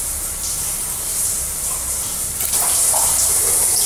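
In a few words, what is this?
shower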